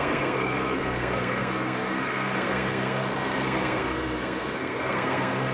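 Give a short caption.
Dyson stick vacuum running steadily as it is pushed over rugs: a rushing hiss of air with a high motor whine.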